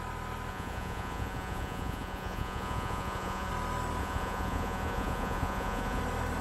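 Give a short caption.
Kubota L3901 compact tractor's three-cylinder diesel running steadily at about 1700 rpm in low gear while its front loader pushes a pile of wood chips, with a steady whine over the engine.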